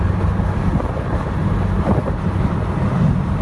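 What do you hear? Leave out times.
Loud, steady wind rushing over the open cockpit of a 1992 Corvette C4 convertible driven top-down at highway speed, buffeting the microphone, over a steady low drone from its V8 engine and tyres.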